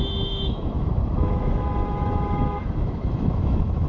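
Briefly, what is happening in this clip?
Two vehicle horn blasts of different pitch over the rumble of wind and engine noise from a moving motorbike.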